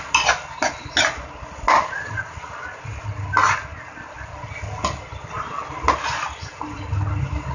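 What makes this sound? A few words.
spatula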